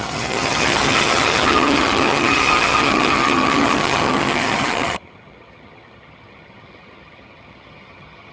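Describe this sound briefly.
Streamlined electric express trains passing close by, the rail noise and a gently falling motor whine swelling and fading as each goes by.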